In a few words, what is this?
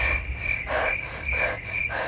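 cricket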